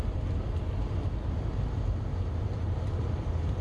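Inside a semi truck's cab at highway speed: a steady, loud low rumble of engine and road noise, with a constant hiss of tyres and wind over it.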